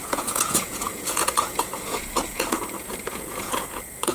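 Cardstock box panels handled and pressed together by hand: faint rustling and small taps of card on card, with one sharper click about four seconds in.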